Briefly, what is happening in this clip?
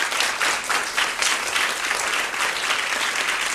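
Audience applauding.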